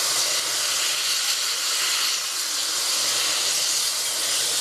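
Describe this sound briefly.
Steam hissing from a Southern Railway Bulleid Battle of Britain class steam locomotive.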